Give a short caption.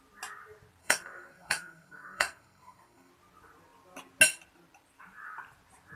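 A metal spoon clinking against a glass bowl and a tall glass while fruit salad is scooped: about six sharp clinks, spread unevenly.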